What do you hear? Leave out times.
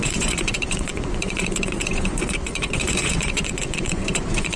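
Car driving in traffic, heard from inside the cabin: a steady engine and road rumble with a constant fine rattling over it.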